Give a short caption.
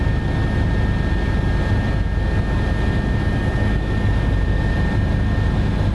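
Cabin noise of an Agusta A109S Grand helicopter in cruise flight: its twin turbine engines and rotor running steadily, a high whine over a heavy low rumble.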